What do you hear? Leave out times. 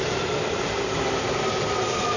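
Keio 7000-series electric commuter train pulling into the platform and braking to a stop.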